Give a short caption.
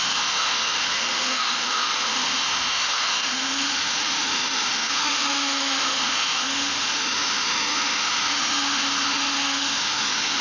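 Corded electric drill fitted with a polishing pad, running steadily as a buffing machine to polish epoxy resin. Its motor hum sags briefly in pitch several times, as when the work is pressed against the pad.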